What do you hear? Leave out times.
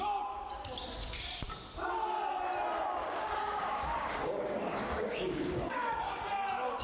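Live basketball game sound in a large, echoing sports hall: a ball bouncing on the hardwood court, with voices calling out on and around the court.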